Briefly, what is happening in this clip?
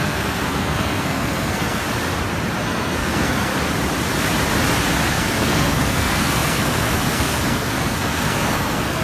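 Sea waves surging into a rock sea cave, a loud continuous rush of churning white water that swells and eases as each surge comes in.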